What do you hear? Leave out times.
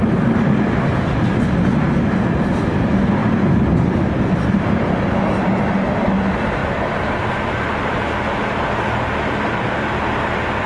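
Wagons of a ballast train rolling past close by.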